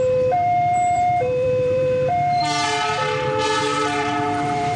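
A two-tone warning alarm alternates steadily between a low and a high note, each held just under a second. A little over two and a half seconds in, the locomotive of a fuel-tanker freight train sounds its multi-note horn chord for about two and a half seconds.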